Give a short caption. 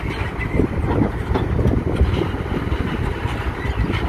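Heavy diesel engine running steadily.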